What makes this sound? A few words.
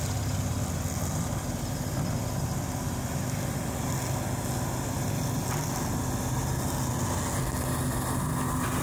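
robotic lawn mower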